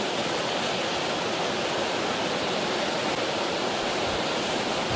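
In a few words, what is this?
waterfall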